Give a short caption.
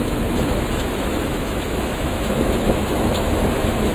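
Heavy rain falling steadily.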